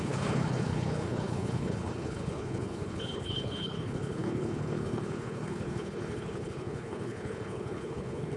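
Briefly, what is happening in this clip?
An engine running close by.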